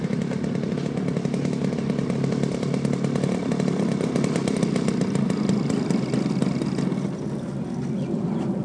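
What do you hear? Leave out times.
Gas engine of a radio-controlled Pitts Special model biplane running in flight, its pitch shifting as it manoeuvres.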